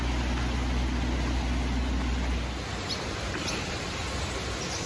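Outdoor riverside ambience: a steady low rumble that stops about two and a half seconds in, with faint hiss, then a few faint short bird chirps.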